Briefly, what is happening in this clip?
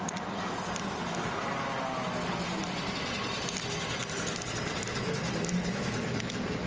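PTMZ LM-2008 low-floor tram running close by: wheel-on-rail and motor noise, with whining tones that rise and fall as it moves.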